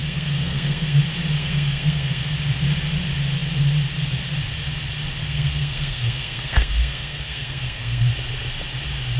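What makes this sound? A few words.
waterfall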